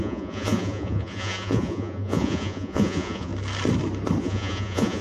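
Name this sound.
fireworks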